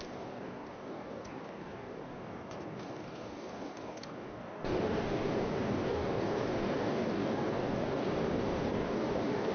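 Outdoor ambience: a steady rushing noise with faint scattered ticks, which jumps suddenly louder about four and a half seconds in and then holds steady.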